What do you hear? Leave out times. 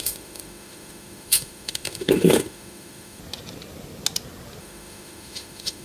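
Small metal lock parts being handled.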